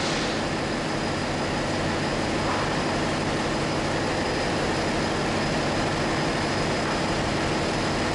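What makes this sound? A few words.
engine room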